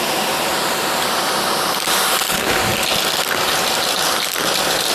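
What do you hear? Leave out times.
Handheld vacuum cleaner running with a steady hiss and whine while it sucks up coins and flat glass gems from carpet: frequent clicks and rattles as pieces clatter into the nozzle.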